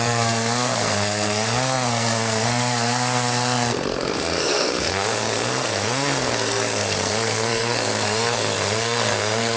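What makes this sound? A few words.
chainsaw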